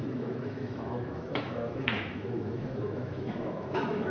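A snooker shot: two sharp clicks of cue and balls, about half a second apart, the second the louder.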